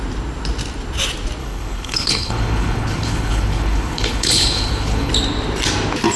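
BMX bike on paving: a steady low rumble of tyres and wind on the microphone, a couple of quick knocks about one and a half seconds in, and a loud clattering landing impact about four seconds in.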